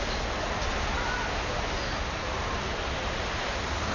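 Steady outdoor ambience of a busy seafront promenade: an even wash of noise with faint, indistinct chatter from a crowd of people.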